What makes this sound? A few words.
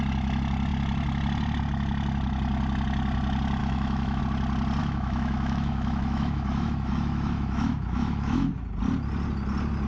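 diesel truck engine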